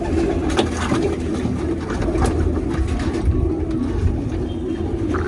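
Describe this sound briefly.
Pigeons cooing without a break in the loft, with scattered short splashes and wing flaps as birds are dipped in a bucket of water and released.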